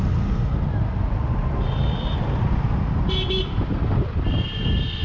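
Road traffic with a steady low rumble of passing motorcycles and buses, and vehicle horns honking: a short horn about one and a half seconds in, two quick toots a little later, then a longer horn blast near the end.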